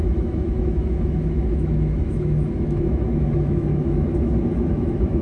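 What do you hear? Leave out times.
Jet airliner's engines and airframe heard from inside the passenger cabin while taxiing: a steady low rumble with a constant hum.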